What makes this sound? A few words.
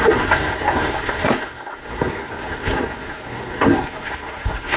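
animal call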